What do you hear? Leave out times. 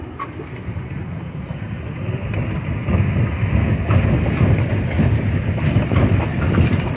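Horse-drawn carriage in motion: a dense clatter of the wheels and body rattling over the street.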